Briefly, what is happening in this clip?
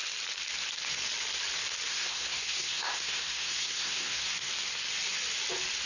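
Chopped onion frying in hot oil with whole spices.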